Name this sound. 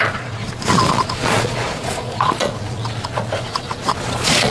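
ratchet wrench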